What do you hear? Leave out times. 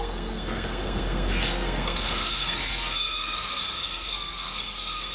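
Angle grinder grinding the edge of a cast-iron grating cover.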